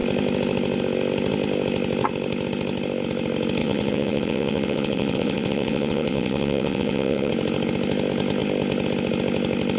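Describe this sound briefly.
Stihl MS 661 C two-stroke chainsaw cutting beech logs at full throttle, its pitch wavering under load.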